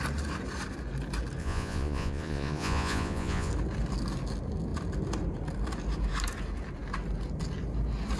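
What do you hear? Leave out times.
Hand scissors snipping through a large sheet of white paper template stock, in irregular runs of cuts with short pauses between.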